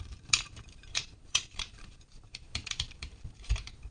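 A small knife blade scraping wax off a candle, flaking off shavings in a quick, somewhat irregular series of short, crisp strokes, about two a second.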